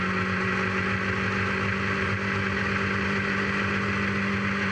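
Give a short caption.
Motorcycle engine running steadily at speed, with wind and road noise.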